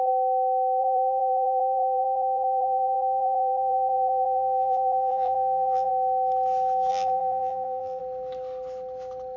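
Two tuned metal tubes of a Pythagorean tone generator, struck together a moment earlier, ringing on as a perfect fifth: two pure, steady tones that fade somewhat about seven and a half seconds in. Light clicks and rustling come in over the second half.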